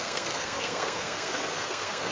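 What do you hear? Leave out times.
Shallow river rushing steadily over rocks and small riffles, a constant even water noise.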